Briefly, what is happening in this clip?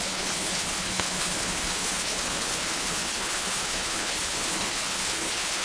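Steady hiss of room tone and microphone noise, with a faint low hum and two light clicks.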